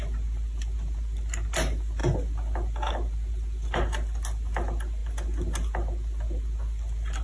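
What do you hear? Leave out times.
Irregular small clicks, taps and scrapes of a laptop's plastic case, hinge parts and screws being handled during reassembly, in scattered clusters over a steady low hum.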